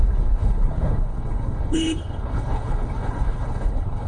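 Motorcycle running on the road, a steady low engine and wind rumble on the microphone. A single short vehicle horn toot sounds about two seconds in.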